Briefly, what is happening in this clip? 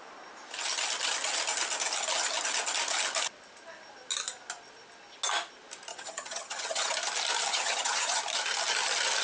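Wire balloon whisk beating soft batter in a glass bowl.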